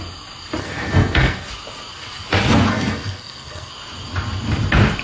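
A few knocks and bumps of cupboard doors being opened and shut. The sharpest and loudest comes about five seconds in.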